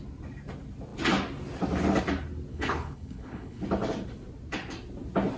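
A handful of soft knocks and creaks from a piano bench as someone turns on it and settles in, spaced about a second apart, the loudest about one and a half seconds in.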